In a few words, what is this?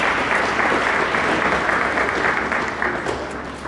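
applause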